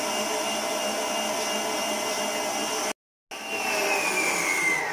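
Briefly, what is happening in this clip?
Electric stand mixer running steadily with a wire whisk beating mantecada batter, its motor giving a steady whine.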